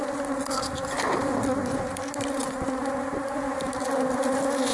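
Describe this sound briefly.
Swarm of honeybees buzzing around an open hive close to the microphone: a steady, slightly wavering hum, with scattered clicks and rustles from the hive cover sheet being handled.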